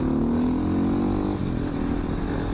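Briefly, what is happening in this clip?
KTM supermoto's single-cylinder engine running under throttle.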